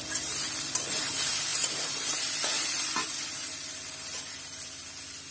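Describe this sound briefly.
Jackfruit and potato pieces sizzling in hot mustard oil in a kadhai, with a spatula clicking and scraping against the pan as they are stirred.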